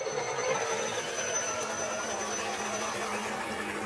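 Electric motors and gear trains of RC scale crawler trucks whining as they push through muddy water, the whine wavering in pitch over a steady wash of water noise.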